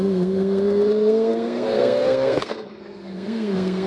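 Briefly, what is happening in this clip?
Small rally hatchbacks' petrol engines (a Peugeot 205, a Citroën, a Renault Clio) revving hard on a special stage, one car after another. The engine note climbs and drops again and again through gear changes and lifts off the throttle, with abrupt cuts from one car to the next.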